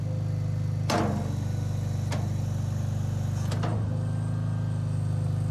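Mustang 921 skid steer loader's engine running steadily under a driven machine, with three sharp clanks from the loader about a second, two and three and a half seconds in, the first the loudest.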